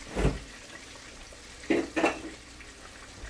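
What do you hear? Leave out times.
Tomato and coconut cream sauce simmering in a cast iron skillet, a steady liquid hiss.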